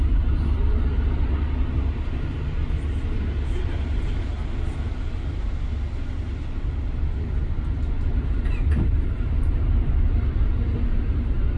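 Steady low rumble of city road traffic, buses and cars running along the street, with a short knock about eight and a half seconds in.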